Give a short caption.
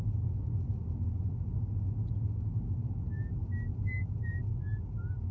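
Car engine and road rumble heard from inside the cabin.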